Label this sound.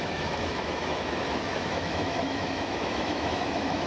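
locomotive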